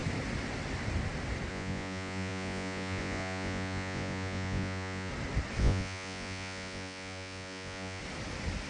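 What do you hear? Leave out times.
Heavy rain pouring down in a steady rush.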